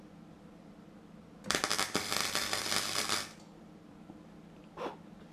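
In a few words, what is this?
welder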